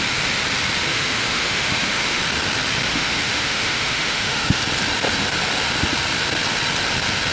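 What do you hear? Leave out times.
Steady background noise, an even hiss with no pitch, broken by a few faint clicks.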